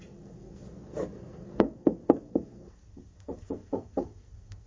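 Knuckles knocking on a door: four loud quick raps, a short pause, then five softer raps.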